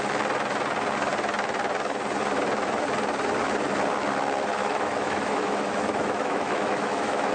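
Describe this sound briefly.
Helicopter hovering with a Heli-Saw tree-trimming saw slung beneath it, its rotor and engine running steadily as a continuous hum.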